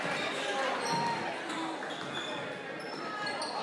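Indoor gym sound during a basketball game: a ball bouncing on the hardwood floor, short sneaker squeaks and spectators' voices. Right at the end the crowd breaks into loud cheering.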